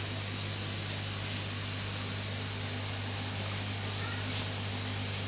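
Aquarium pump running: a steady low electrical hum with a constant hiss of air and water over it.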